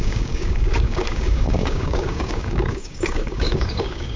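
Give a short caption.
Mountain bike rolling down a rough dirt trail: tyres crunching over leaves and ground.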